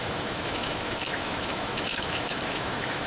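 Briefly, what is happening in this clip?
Cat eating dry food from a bowl: faint, sharp crunching clicks at irregular intervals.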